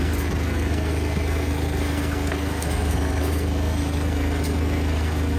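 A motor vehicle's engine running with a steady low drone.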